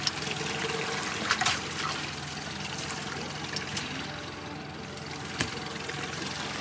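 Boat engine running steadily under a constant wash of water noise, with a few sharp knocks on the deck.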